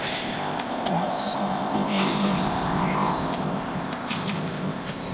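Crickets chirping in a steady pulsing trill over a low background hum, with a few light clicks as the mirror clamp is worked by hand.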